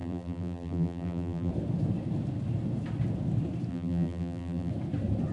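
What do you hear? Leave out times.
Thunderstorm: thunder rumbling in long rolls over steady rain.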